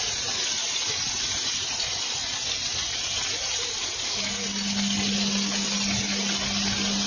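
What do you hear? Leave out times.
Strips of raw beef sizzling in hot oil in a frying pan, a steady high hiss. The meat was not squeezed dry, so it is giving off water into the oil.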